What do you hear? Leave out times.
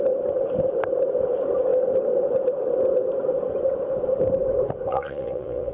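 Steady, muffled underwater rushing picked up by a submerged camera.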